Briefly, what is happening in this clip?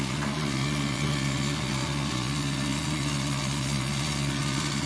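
Hitachi hydraulic excavator's diesel engine running steadily as its boom and bucket work in deep mud, with a thin steady whine above the engine note.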